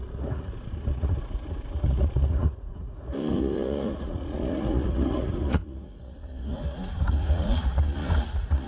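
Husqvarna TE300 two-stroke enduro motorcycle engine revving up and down repeatedly while it is ridden over rough, rocky ground. There is a sharp knock about five and a half seconds in.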